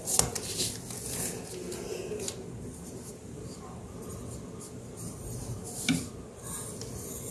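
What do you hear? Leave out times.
Pencil scratching lightly on drawing paper as drop outlines are sketched, with a few louder rustles of the paper sheet sliding on the table.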